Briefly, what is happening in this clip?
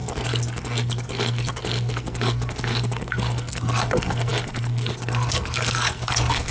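Close-miked chewing and crunching of baked green-lip mussels, with many small wet clicks and crackles.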